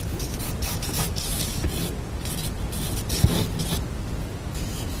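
Charcoal stick scratching across drawing paper in a run of faint, short sketching strokes, with a few brief pauses.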